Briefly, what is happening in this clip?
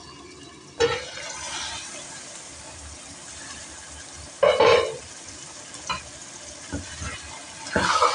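Minced meat and tomatoes sizzling in a metal pot, with a spatula stirring and scraping against the pot in short, irregular strokes.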